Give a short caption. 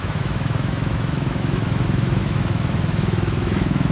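Cars and motorbikes driving slowly through a flooded street: engines running under a steady wash of splashing water.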